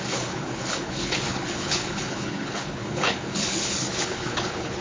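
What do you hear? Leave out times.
Cardboard box being handled and opened: cardboard rustling and scraping with scattered light knocks as the packaging inside is pulled out and the box is tipped up.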